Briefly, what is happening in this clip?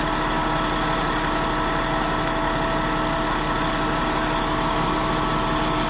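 Aerial ladder fire truck's engine running steadily at idle, a constant hum with a few steady tones over it.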